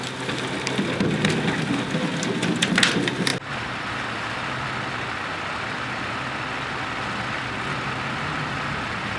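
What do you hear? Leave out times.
Flatbed recovery truck's diesel engine running steadily.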